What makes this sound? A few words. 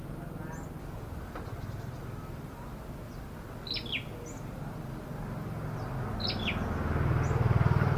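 tailorbird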